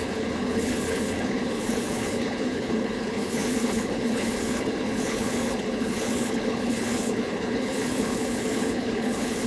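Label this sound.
airbrush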